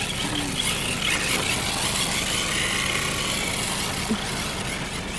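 Radio-controlled drift car driving and sliding on asphalt: its small electric motor whines, rising and falling in pitch as it speeds up and slows, over the hiss of its tyres on the pavement. A steady low hum runs underneath.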